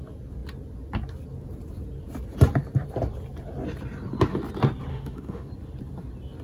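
Hands handling a vintage black leather Coach City Bag 9097: a few soft knocks and rustles as the bag is taken hold of and turned, the loudest about two and a half seconds in and the last a little after five seconds. A steady low hum runs underneath.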